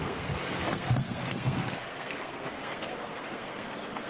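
Steady rushing noise of wind on the microphone and water on a flooded river, with knocks and rubbing in the first two seconds.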